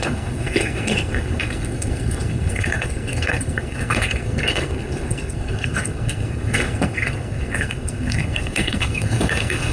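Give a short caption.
Cats chewing dry kibble from a bowl: faint, irregular crunches and clicks, with a few louder crunches scattered through.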